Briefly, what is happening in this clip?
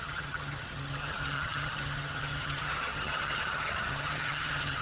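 Small lake waves lapping and splashing against a concrete seawall, with wind on the microphone and a steady low drone underneath.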